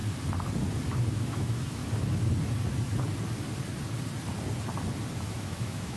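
Wind buffeting the camera's microphone: a loud, steady low rumble.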